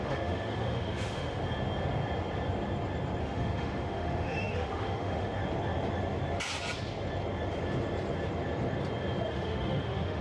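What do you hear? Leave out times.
Express passenger train coach running on the track as it leaves a station: a loud, steady noise of wheels on rails, with a steady high whine above it and three sharp clacks spread through.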